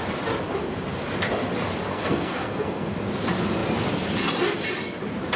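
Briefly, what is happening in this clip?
Freight train's open-top hopper cars rolling past close by.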